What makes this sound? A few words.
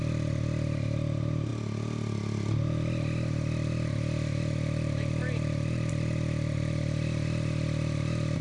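motorcycle engine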